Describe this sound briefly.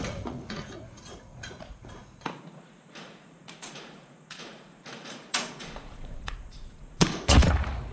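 Irregular knocks, scuffs and thuds of a player and his gear moving over concrete and rubble.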